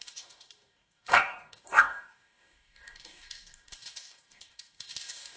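A small curly-coated dog barks twice in quick succession, about two-thirds of a second apart, at a toy RC helicopter. Around the barks, light clicks and scuffles as the dog paws at the toy on the hardwood floor.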